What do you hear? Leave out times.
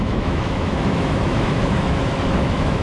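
Heavy diesel engines running.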